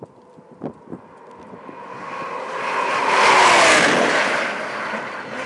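Audi R8 LMS GT race car with a V10 engine passing at speed on the circuit. It swells up to a loud peak about halfway through, its engine note drops in pitch as it goes by, and then it fades away.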